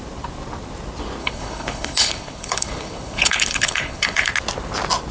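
Light clicks and taps from hands handling the Bluetooth speaker's parts: one sharp click about one and a half seconds in, then a quick run of clicks about a second later.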